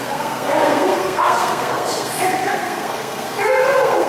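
A dog barking and yipping, with people talking in the background.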